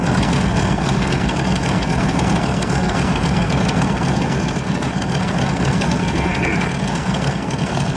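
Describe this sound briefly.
B-25 Mitchell bomber's Wright R-2600 Twin Cyclone radial engine running steadily with the propeller turning.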